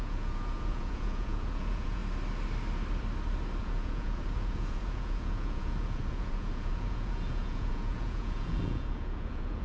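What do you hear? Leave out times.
Diesel engine of a Grove mobile crane running steadily under load during a lift, a constant low rumble with no change in pitch.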